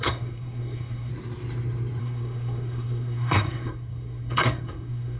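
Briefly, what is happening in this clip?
Tandberg Model 12-41 reel-to-reel tape recorder with a steady low hum, and three sharp clicks as its control knob is switched between positions.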